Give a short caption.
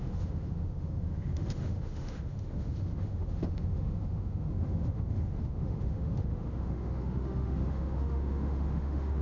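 Steady low rumble of a car's engine and road noise heard from inside the moving car.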